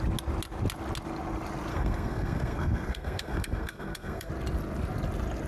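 Steel rebar bar prying and chipping at oysters on an oyster-crusted rock, metal knocking against shell in sharp clicks. There is a quick run of about five in the first second, then another run of about six a few seconds later.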